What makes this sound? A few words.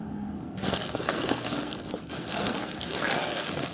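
packing material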